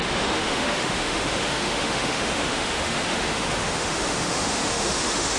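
Steady rush of water from a waterfall cascading over rock into a pool, fading in quickly at the start.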